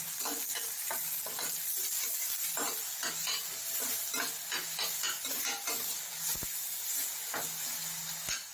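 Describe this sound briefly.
Chopped onions sizzling in hot oil in a stainless steel pan while a metal spoon stirs and scrapes them, clinking against the pan many times.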